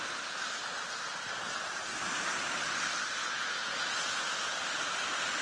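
Small ocean waves breaking and washing up over a sandy beach: a steady rush of surf.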